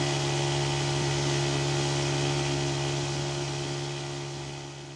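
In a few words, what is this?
outboard motor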